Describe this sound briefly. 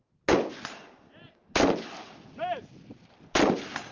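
Three rifle shots.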